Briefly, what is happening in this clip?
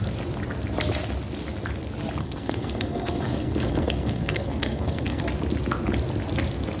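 Thick tomato stew simmering in a metal pot: a steady bubbling and spluttering with many small scattered pops.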